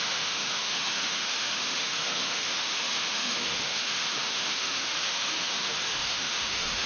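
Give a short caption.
Small waterfall falling in thin strands onto rock, a steady splashing hiss of water.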